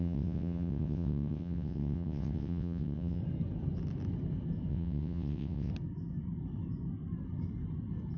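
Jet airliner's engines at takeoff power heard from inside the cabin, a loud steady rumble as the plane lifts off and climbs. A sharp click sounds about five and a half seconds in, after which the higher hiss thins out.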